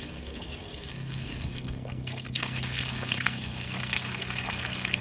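Water from a repaired SEAFLO 12-volt diaphragm pump splashing in a stream out of an open outlet fitting onto gravel, over the pump motor's steady low hum.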